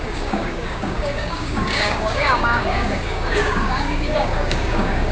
中華市場, Hualien City - Walking through the market
Walking through the market, Traffic Sound
Hualien City, 信義街77巷4號, 29 August